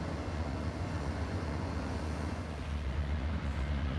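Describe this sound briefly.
Norfolk Southern train rolling by: a steady heavy rumble of locomotives and cars, with thin steady tones ringing over it from the wheels.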